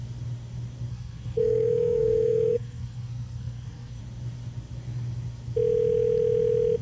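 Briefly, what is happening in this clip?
Telephone line tone while a call is on hold during a transfer.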